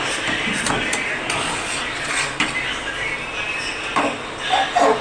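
Flat metal spatula stirring a watery goat curry in a metal kadai, scraping and clinking against the pan several times over the steady hiss of the simmering liquid.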